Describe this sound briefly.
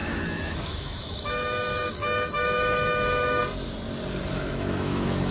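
Street traffic with a vehicle horn honking.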